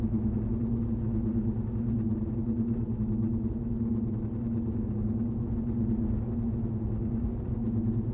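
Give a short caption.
A steady low rumble with a droning hum held on two low pitches, unchanging throughout, like heavy machinery or traffic noise.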